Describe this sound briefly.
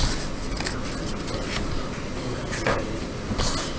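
Glossy trading cards handled by hand: cards sliding and flicking against one another as a stack is flipped through.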